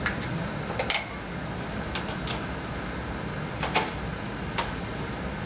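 Scattered light clicks and knocks of a DSLR with a large telephoto lens being handled and clamped by its lens plate onto a tripod ball head, over a steady room hum.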